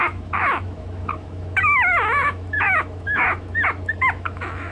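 A one-month-old puppy whimpering: a string of about ten short, high whines, many sliding down in pitch, with one longer wavering whine about two seconds in.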